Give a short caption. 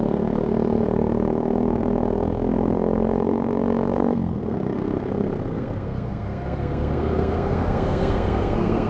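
Motorcycle engine running at a steady pitch while riding.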